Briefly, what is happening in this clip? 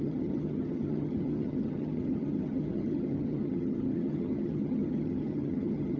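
Steady cabin roar of a Boeing 737-800 in flight, heard from a window seat over the wing: the noise of its CFM56-7B turbofan engines and the air rushing past the fuselage, with a faint steady high whine on top.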